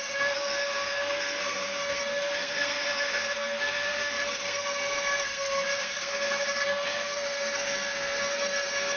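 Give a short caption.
Dremel rotary tool running at a steady high-pitched whine while its diamond burr grinds between the petals of a rock carving, with a gritty hiss from the stone.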